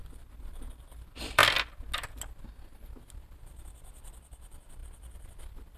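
Coloured pencils clicking and clattering against each other as one is picked out from among them, with a short click at the start and a loud rattle about one and a half seconds in. Faint scratching of a pencil on paper follows.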